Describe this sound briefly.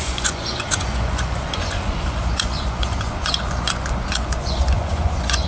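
Screwdriver working the screws on a meter socket's jaw block, with many small sharp metal clicks and taps as tool, screws and jaws knock together. A steady low rumble runs underneath.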